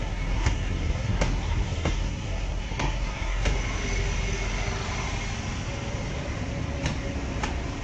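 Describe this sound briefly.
Parotta dough being worked by hand on a greased counter.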